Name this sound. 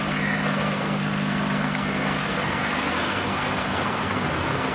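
fire engine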